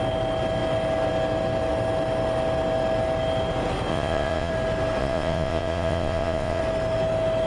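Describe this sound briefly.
Helicopter cabin noise in flight: a constant drone from the engine and rotors with a steady high whine running over it.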